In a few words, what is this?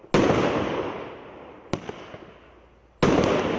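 fireworks cake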